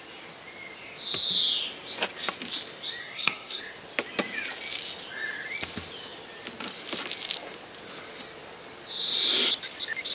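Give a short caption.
Seasoning being sprinkled onto raw pork steaks on a mat: light ticks and taps.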